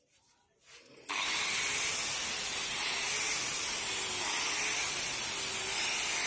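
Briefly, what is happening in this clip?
A few light knocks as a used hook-and-loop sanding disc is fitted to an angle grinder's backing pad.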